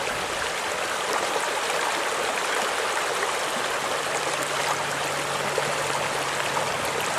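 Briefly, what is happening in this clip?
Shallow rocky creek running steadily over stones.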